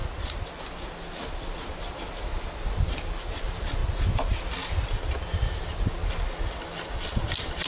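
A light knife blade shaving a wooden rabbit stick in a series of irregular scraping strokes, rounding over its top side, with a sharp click about halfway through and a few more near the end.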